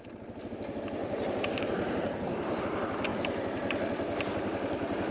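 Motorcycle engine running with an even low pulse, building up in level over the first second or so, with a few faint ticks on top.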